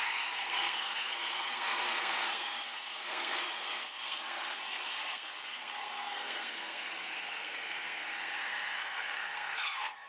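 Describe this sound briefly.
Circular saw cutting through a sheet of black plastic lattice.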